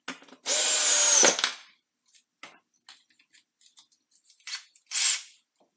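Cordless drill driving exterior screws into a plywood floor panel: one run of about a second, its pitch dipping just before it stops, then a shorter burst a few seconds later.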